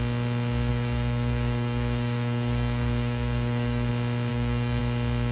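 Steady electrical mains hum with a stack of even overtones, low in level, with a faint wavering rumble underneath.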